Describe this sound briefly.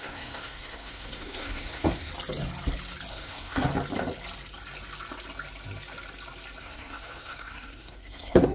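Kitchen faucet running into a stainless steel stockpot as beef tripe is rinsed by hand, water splashing over the pieces.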